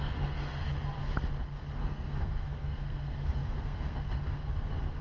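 Inflatable dive boat's outboard motor running steadily underway, a constant low hum, with wind noise on the microphone.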